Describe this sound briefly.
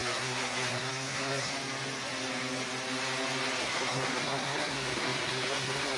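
Six-rotor agricultural spraying drone in flight.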